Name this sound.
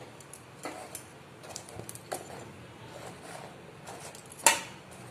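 kitchen tongs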